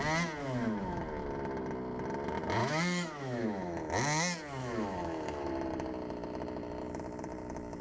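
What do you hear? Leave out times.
29cc reed-valve two-stroke engine of a large-scale HPI Baja RC car, running and revving up and dropping back repeatedly between stretches of steadier running.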